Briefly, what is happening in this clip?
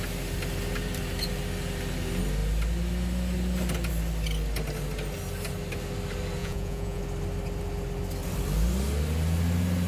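Diesel engine of a machine working a hydraulic boom and grapple, running hard and revving up and falling back several times as the boom lifts and moves crushed car bodies.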